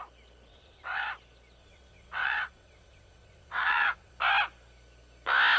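Common ravens calling: six separate croaking calls about a second apart, two of them close together a little past the middle.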